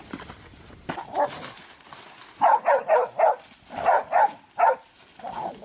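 Hog dogs barking in quick runs of sharp barks at a caught wild hog, starting about two and a half seconds in. Before that, faint footsteps crunching through brush and dry leaves.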